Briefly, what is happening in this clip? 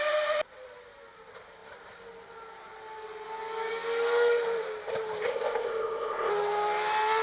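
Formula One car engine running at high revs on track, its high-pitched note rising and falling again and again as it accelerates and lifts off.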